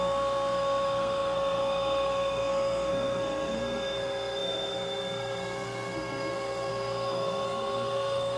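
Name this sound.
CNC router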